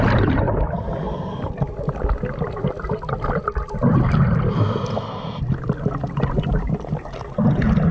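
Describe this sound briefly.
Scuba diver breathing through a regulator underwater.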